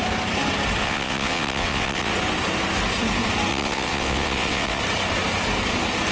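Engines of stationary emergency vehicles idling: a steady, even low hum with no breaks.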